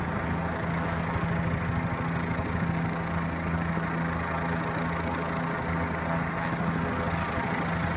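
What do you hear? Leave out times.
Helicopter flying overhead: a steady drone of its engine and rotor with a fast low flutter.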